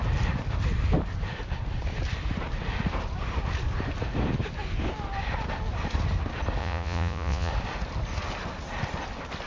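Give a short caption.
Hoofbeats and movement of a ridden horse, with a heavy rumble on the microphone and voices in the background.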